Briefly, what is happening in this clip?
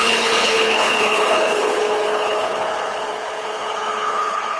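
DB Cargo class 232 'Ludmiła' diesel locomotive running light past.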